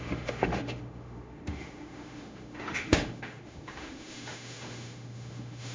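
Refrigerator door and its shelf contents being handled, with a few light knocks and then one sharp thump about three seconds in as the door is shut.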